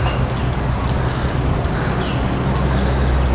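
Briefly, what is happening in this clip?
Outdoor background.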